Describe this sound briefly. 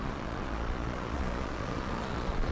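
Steady city street traffic, with cars passing one after another.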